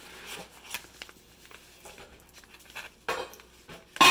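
Kraft-paper padded mailer being pulled and torn open by hand, with paper rustling and a few soft knocks, then a loud metallic clatter with a short ring near the end.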